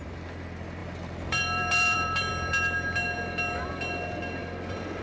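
Brass bell on a small amusement-park train's locomotive, rung repeatedly about twice a second from about one and a half seconds in, each strike ringing on. Under it, the train's steady low running hum.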